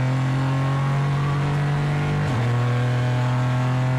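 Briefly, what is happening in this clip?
Opel Corsa Rally4's three-cylinder turbo engine heard from inside the cockpit at full throttle, pulling up through a sequential gearbox.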